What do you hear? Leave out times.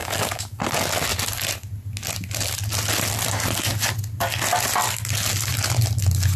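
Zip-top plastic bag crinkling and rustling in on-and-off bursts as a stack of trading cards is handled inside it.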